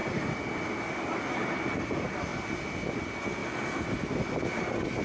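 Steady rushing roar of a burning car being hosed down, with a constant high whine over it and a few faint crackles.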